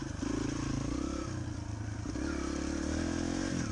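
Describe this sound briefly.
Yamaha dirt bike engine running hard while being ridden along a trail. The pitch rises and falls as the throttle is worked, and it briefly backs off a few times.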